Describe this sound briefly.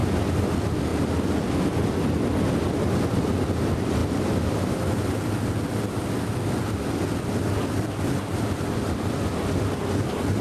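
A boat under way on the river: a steady motor drone mixed with rushing water and wind buffeting the microphone.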